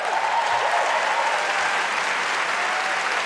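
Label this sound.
applause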